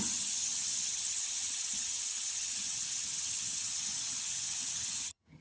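High-pressure air hissing steadily out of a Precihole PX100 PCP air rifle's air cylinder as the pressure gauge is slowly turned to vent it to zero. The hiss cuts off suddenly about five seconds in.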